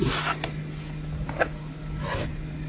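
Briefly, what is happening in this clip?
Handling noises from an unboxing: a white cardboard box being opened and handled.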